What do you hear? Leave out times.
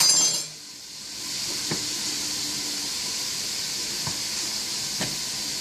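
Steady sizzling hiss of onion, carrot and celery sautéing in a pot on the stove.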